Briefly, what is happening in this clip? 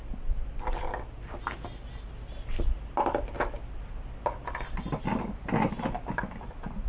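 Small birds chirping over and over in short, quick descending notes above a steady high buzz.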